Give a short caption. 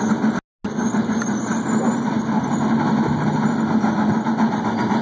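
1909 Phoenix steam log hauler running and crawling along on its tracks, a steady mechanical clatter and rush that grows gradually louder as it comes closer.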